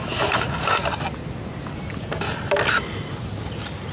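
Rustling and handling noises from a hunter's clothing and gear as he shifts position. Short bursts come about a second in and again just before three seconds in, the later one the loudest.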